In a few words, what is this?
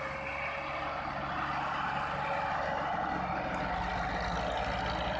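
tractor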